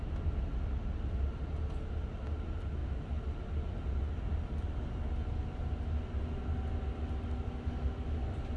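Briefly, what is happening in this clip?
Inside a moving VDL Citea SLF 120 Electric city bus: steady low road rumble with the electric drive's whine, its pitch sliding down and back up with the bus's speed.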